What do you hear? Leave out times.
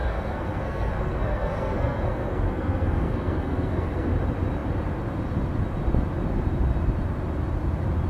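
Jet engines of a Boeing 767-300 airliner running as it rolls along the runway: a steady rumble.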